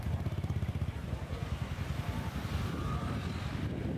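A small engine running steadily with a low, rapid throb, with faint voices around it.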